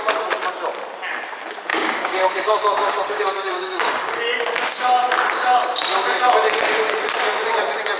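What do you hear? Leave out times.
A basketball bouncing on a wooden gym floor during a game, with repeated sharp bounces, under players' voices calling out through most of it.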